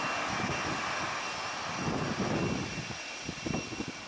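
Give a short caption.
Jet engines of a Boeing 767-300, its Rolls-Royce RB211 turbofans, running as the airliner rolls past on the ground.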